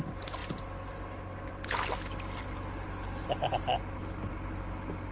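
Water moving along a kayak's hull, with a splash about one and a half seconds in from a hooked largemouth bass thrashing near the surface. About two-thirds of the way through come four short, high chirps.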